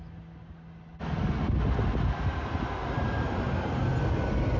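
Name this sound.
bus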